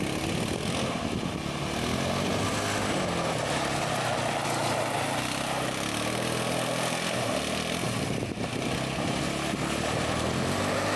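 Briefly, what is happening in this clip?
Outlander quad (ATV) engine being ridden in laps.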